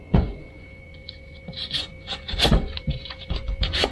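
Plastic clicks and knocks from handling a Minelab CTX 3030 metal detector's arm cuff and fitting it onto the shaft: a sharp knock about a third of a second in, another near the middle, and a cluster of lighter clicks near the end. A faint steady high tone comes in near the start and holds.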